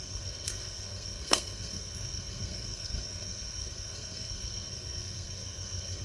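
Crickets trilling steadily at a high pitch, with one sharp click about a second in.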